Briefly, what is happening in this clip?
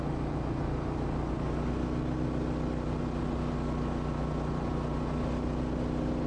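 Boat motor running steadily under way, loud and close, its note shifting slightly a couple of times.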